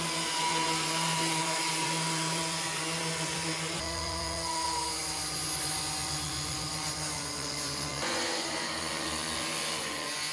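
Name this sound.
power tool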